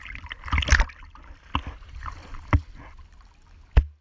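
Swimming-pool water splashing and sloshing against an action camera held at the surface, in irregular splashes, the loudest about a second in and again near three seconds, over a low rumble of water buffeting the microphone.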